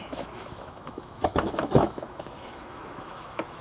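A lift chair's removable tray top being handled and set onto its mounting post: a few light knocks and clicks about one and a half to two seconds in, and one more click near the end.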